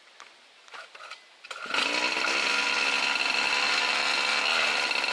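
Minibike's small two-stroke engine catching suddenly about one and a half seconds in, after a few faint handling clicks, then running steadily at a high idle.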